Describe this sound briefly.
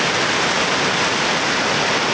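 White-water river rapids rushing over flat bedrock ledges: a loud, steady rush of water.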